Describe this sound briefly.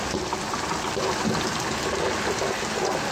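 Masala sizzling as it fries in oil in a pot, a steady hiss with scattered light clicks and knocks.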